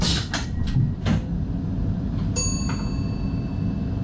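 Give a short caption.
Cab noise of an NS DDZ double-deck intercity train running along the line: a steady low rumble.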